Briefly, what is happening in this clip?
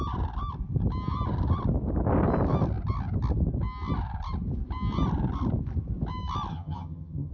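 Red-crowned cranes calling.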